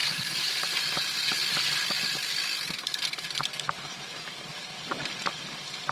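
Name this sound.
bicycle freehub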